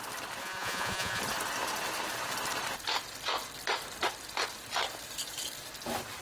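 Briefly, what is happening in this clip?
Brussels sprouts and carrots sizzling in a hot frying pan while wooden chopsticks stir them, clicking and tapping against the pan. The sizzle comes in several stretches.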